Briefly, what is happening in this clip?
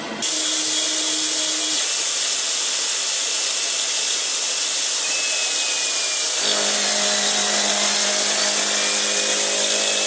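CNC vertical milling machine running, its small end mill cutting the profile of a metal locomotive drive crank.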